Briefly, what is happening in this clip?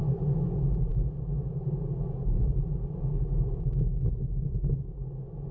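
Steady rush of wind buffeting a bicycle-mounted camera's microphone at about 23 mph, over the rumble of road-bike tyres on asphalt, with a few faint clicks from the bike scattered through it.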